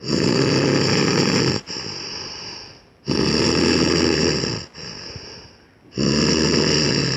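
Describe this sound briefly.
A person's imitated snoring.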